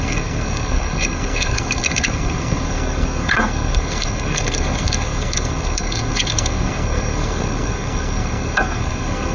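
Scattered sharp clicks and scrapes of a shucking blade against a bay scallop's shell as it is opened and cleaned, the loudest click a little past a third of the way in and another near the end.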